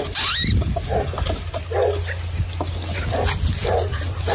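Puppies giving short whimpering yelps, one at a time every second or so, as a litter crowds around an adult dog.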